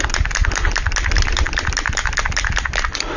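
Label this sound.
bottle cap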